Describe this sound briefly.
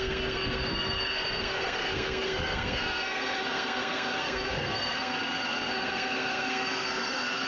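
Handheld leaf blower running steadily at full speed, a loud rushing blast of air with a high whine.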